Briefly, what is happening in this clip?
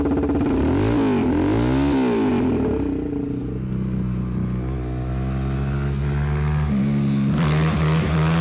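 Dirt bike engines revving and running in a string of short clips, the pitch rising and falling with the throttle.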